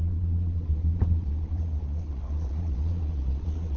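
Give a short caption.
Audi S4's supercharged 3.0 V6 idling through an AWE Touring exhaust, with a steady low hum.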